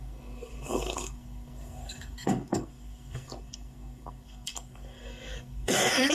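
A sip from a china cup, then two sharp clinks about two seconds in as the cup with a spoon in it is set down, and a loud breathy sound from the drinker's mouth and throat near the end.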